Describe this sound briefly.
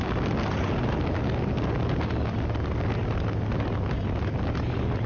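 A vehicle engine running steadily on the move under a strong rush of wind on the microphone.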